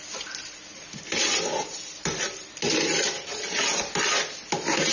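Metal spoon stirring and scraping cooked rice around a large metal pot, starting about a second in, with several sharp clinks of the spoon against the pot. It is the mixing of fried rice into boiled rice.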